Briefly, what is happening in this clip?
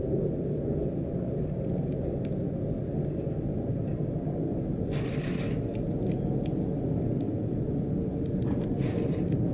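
Wind buffeting the microphone outdoors: a steady low rumble.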